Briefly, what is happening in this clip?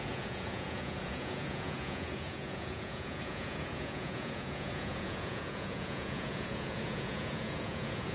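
High-pressure steam venting from a ruptured underground steam main, a loud, steady rush of noise that does not let up.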